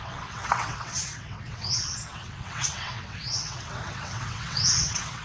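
A small bird chirping repeatedly: short, high, sweeping notes, mostly in pairs about a second and a half apart. A single sharp click sounds about half a second in.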